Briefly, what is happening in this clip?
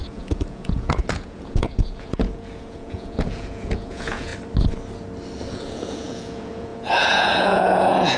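Handling noise from a microphone that a cat has just knocked over and broken.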